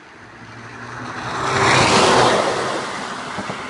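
Audi A5 2.0 TFSI turbocharged four-cylinder driving fast past the camera on a wet road. It swells to its loudest about two seconds in, with engine and tyre hiss on the wet surface, then fades as it pulls away.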